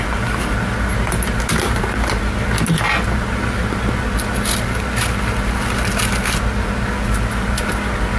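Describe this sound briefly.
Tracing paper and graphite paper being taped down onto watercolor paper.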